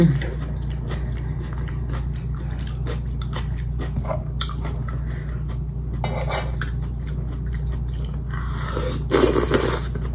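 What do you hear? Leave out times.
Close-up eating sounds: a person chewing and slurping noodles.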